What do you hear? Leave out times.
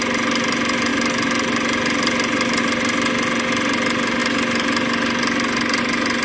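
A steady, unchanging mechanical drone with a few fixed tones, like a machine running.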